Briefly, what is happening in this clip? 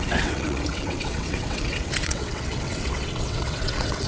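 Steady trickling and splashing of water at a garden pond, over a low steady hum.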